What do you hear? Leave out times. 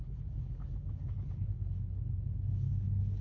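Low steady rumble of a car heard from inside its cabin, with passing traffic.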